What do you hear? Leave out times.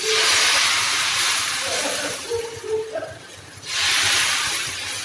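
Thin neer dosa batter of raw rice and coconut sizzling as it is poured onto a very hot dosa griddle.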